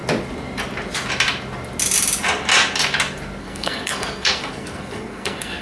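Scattered metallic clicks, taps and short scrapes of a brass euro lock cylinder and its key being jiggled and pushed in a door's mortice lock, with a brighter cluster of scrapes about two seconds in.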